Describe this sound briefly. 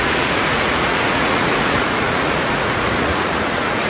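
Low surf washing in over a flat sand beach: a steady, even hiss of small breaking waves.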